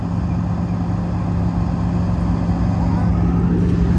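Steady low hum with an even rush of air inside a car cabin, holding level with no change.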